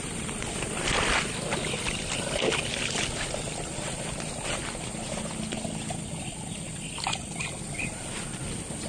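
Footsteps rustling through grass, with two louder thuds about one and three seconds in, over a steady high-pitched hum.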